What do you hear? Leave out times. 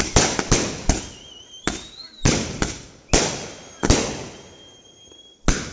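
A 240-shot aerial firework cake (flower shots) firing, its shells bursting in a rapid string of sharp bangs. Thin whistling tones rise between some of the bursts.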